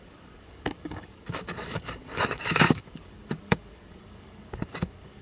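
Handling noise from a hand-held camera being worked through a narrow window opening: scattered clicks, taps and short scrapes, thickest about two to three seconds in.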